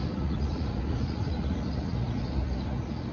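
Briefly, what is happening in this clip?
New York City subway train running along an elevated steel structure some way off: a steady low rumble with a faint whine.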